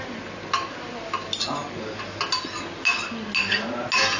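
Metal spoon clinking and scraping against a stainless steel mixing bowl: a run of irregular ringing clinks, closer together and louder in the second half, as food is stirred and scooped in the bowl.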